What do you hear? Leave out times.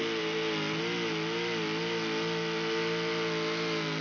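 Modified four-wheel-drive pulling truck's engine under full load pulling the sled.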